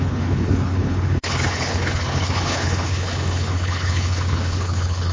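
Water-well drilling rig running steadily while drilling through rock with a down-the-hole hammer, a deep engine hum underneath. The sound drops out for an instant about one and a half seconds in and comes back with more hiss in it.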